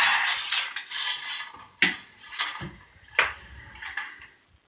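Handling noise as a wooden model-railway board is turned over by hand: a rustling scrape for about a second and a half, then several light knocks and clicks as it is set down and settled.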